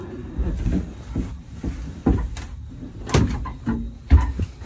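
A few dull knocks and thumps over a low rumble, the loudest about a third of the way in, past halfway and near the end.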